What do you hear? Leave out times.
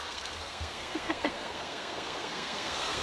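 Steady wash of small waves breaking on a pebble beach, with scattered faint clicks of footsteps on the stones.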